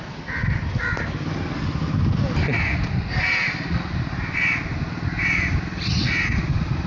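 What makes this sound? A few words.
crow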